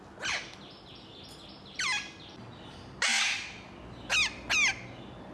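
Young Alexandrine parakeet calling loudly: six short calls, each sweeping sharply down in pitch, with one harsher, noisier screech in the middle.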